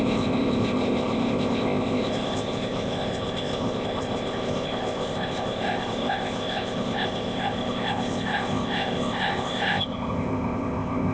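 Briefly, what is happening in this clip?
Metal lathe turning a large steel hydraulic cylinder barrel, the carbide insert cutting with a loud, steady scraping hiss.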